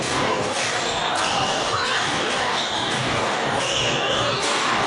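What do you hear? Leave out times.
Badminton rally: sharp racket strikes on the shuttlecock and short high squeaks of shoes on the court floor, several times over, with more play and voices from neighbouring courts throughout.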